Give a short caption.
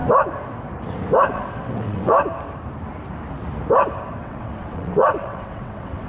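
A dog barking.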